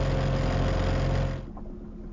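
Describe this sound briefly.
Small tiller outboard motor running steadily, pushing a skiff along at cruising speed with water rushing along the hull.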